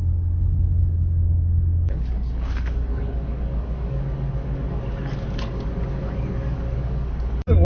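A 2023 Mustang GT's 5.0-litre V8 idling, a steady low rumble heard inside the cabin. About one and a half seconds in it cuts off abruptly to quieter indoor background noise, which runs until a brief dropout near the end.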